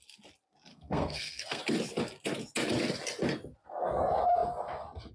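Aluminium trolley case being handled: a quick run of metallic knocks and rattles as its telescopic handle is pushed down, then a longer rough scrape as the case is shifted and tilted on a tile floor.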